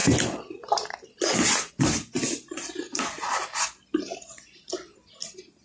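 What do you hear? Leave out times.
A man chewing and eating with his fingers close to the microphone.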